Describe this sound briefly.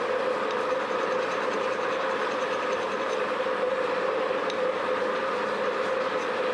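Electric bench buffer running at a steady speed: a constant whir with a steady hum.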